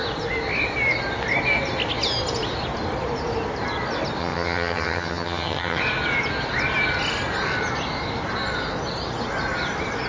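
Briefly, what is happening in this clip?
Birds singing and calling in short, irregular chirping phrases, over a steady hiss of outdoor background noise.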